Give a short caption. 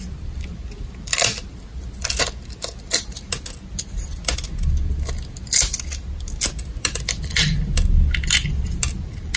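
Hard-boiled egg shell being cracked and peeled by hand.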